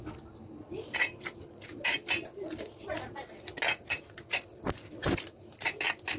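Hands kneading soft wheat-flour dough in a stainless steel bowl: irregular sharp clinks and knocks, glass bangles on the wrist clinking and knuckles striking the bowl, mostly from about a second in.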